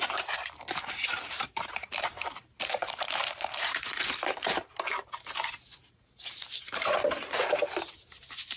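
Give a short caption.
Hands handling cardboard and paper packaging: irregular rustling and crinkling with small sharp clicks, in several bursts separated by short pauses.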